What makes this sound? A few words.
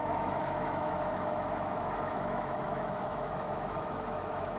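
tractor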